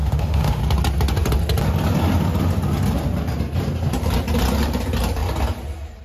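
Drag car's engine running at low speed through open exhaust headers as the car is driven slowly; the sound fades out quickly near the end.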